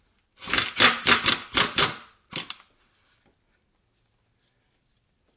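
Mallet striking the rear axle's differential cover to break it loose from the housing: a quick, uneven run of about nine loud knocks over a second and a half, then one more knock half a second later.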